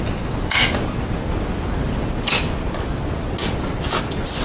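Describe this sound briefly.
Eating sounds of a man chewing sauced king crab meat.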